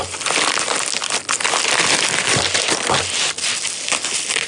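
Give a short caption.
Plastic packaging being torn and unwrapped by hand: the poly mailer and bubble wrap crinkle and crackle in a dense run of rustles.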